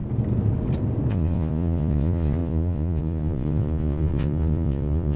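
Toyota RAV4 driving up an unpaved gravel road, heard from inside the cabin: steady low road and tyre noise with the engine under it, and a few sharp ticks.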